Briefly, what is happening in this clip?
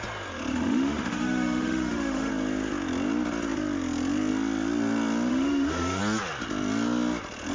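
Enduro dirt bike engine being ridden over rocks and roots, revving up and falling back again and again.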